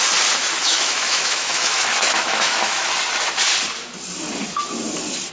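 A large sheet of self-adhesive wallpaper rustling as it is handled and pressed onto the wall, with a few louder swishes of paper.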